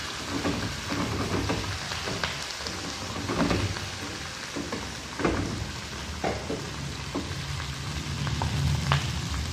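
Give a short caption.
Crab, pineapple and vegetables sizzling steadily in a wok over a gas flame, with a handful of sharp clicks of metal tongs against the pan.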